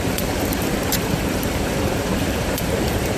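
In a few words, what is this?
fire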